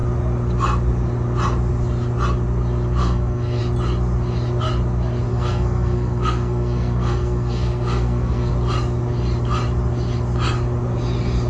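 A man's short, regular breaths, about one every second, in time with his push-ups, over a steady low hum.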